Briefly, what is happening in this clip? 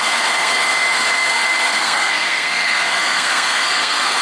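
Hand-held hair dryer blowing steadily with a thin high whine.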